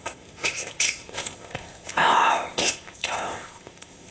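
Close-miked eating of noodles: chewing and wet mouth clicks, metal forks clicking against the plate, and one brief loud breathy mouth sound a little over one and a half seconds in.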